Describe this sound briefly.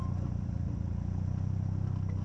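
Off-road rock buggy's engine running at low revs close by, a steady rumble whose pitch wavers up and down as the throttle is worked. Scattered light knocks and clatter sit over it.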